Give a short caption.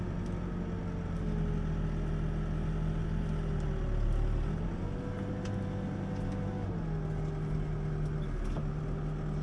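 Backhoe's diesel engine running steadily, its note sagging and recovering several times as it takes load while digging.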